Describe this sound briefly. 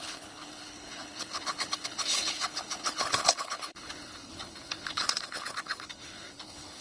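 Metal parts clinking and scraping as metal rings and a steel spindle are handled and fitted on a small lathe headstock casting, some clinks ringing briefly.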